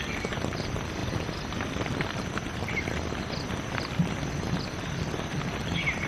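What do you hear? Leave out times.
Forest ambience: a steady high insect trill with short falling chirps over a soft hiss.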